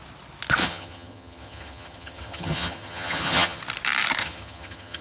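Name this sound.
dry leaves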